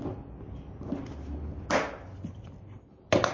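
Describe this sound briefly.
Yellow hard plastic Kratos magnet-fishing case being shut and handled: a series of sharp plastic clacks and knocks as the lid comes down over the coiled rope and the latches close.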